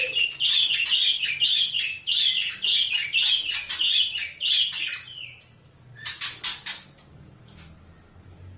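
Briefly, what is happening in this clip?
Budgerigar chattering in a long, fast run of harsh chirps and squawks.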